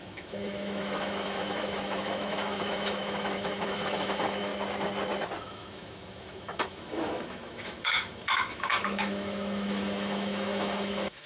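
A metal knife clinking and scraping against the rim of a ceramic ramekin several times, sharp clicks about seven to nine seconds in, as it is run around the edge to loosen a set pudding. A steady electric hum sounds on and off behind it and cuts off suddenly near the end.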